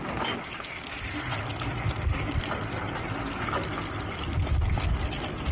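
Curry chicken feet cooking in thick gravy in a pot while a plastic spatula stirs and lifts them: wet squelching and bubbling, with a few soft knocks.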